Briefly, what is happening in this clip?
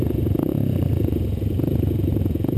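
Kawasaki KLX150's single-cylinder four-stroke engine running under load, rising and falling with the throttle. Frequent rattles and knocks come from the bike over rough dirt trail.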